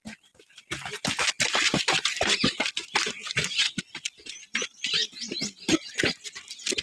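Runners' footsteps on concrete steps: a dense, irregular run of quick taps and scuffs that starts about half a second in and thins out near the end.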